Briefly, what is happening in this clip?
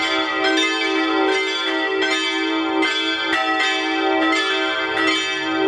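Full peal of five church bells from the Rincker foundry, tuned e'' g'' a'' c''' d''', all swinging together. Their strikes overlap in a steady, dense ringing.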